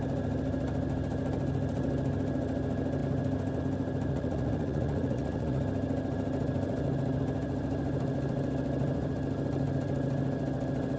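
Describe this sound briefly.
Electric domestic sewing machine running steadily at an even speed, sewing a built-in stitch pattern through water-soluble film layered with fabric offcuts.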